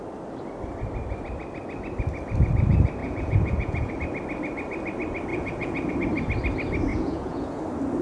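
A bird's long, even trill: a rapid run of same-pitched notes lasting about six seconds, over a low rumble that swells about two and a half seconds in.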